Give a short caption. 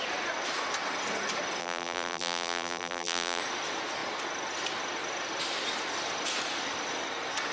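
Croissant production line running: a steady mechanical clatter and hum from the conveyor and rotary dough-cutting rollers, with indistinct voices in the factory.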